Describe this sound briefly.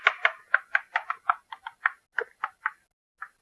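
Chalk tapping and scratching on a chalkboard as Chinese characters are written.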